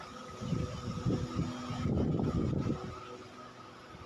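Steady hum of a large electric air-cooler fan, holding several even tones. Irregular low bumps and rumbles from about a second in to about three seconds in.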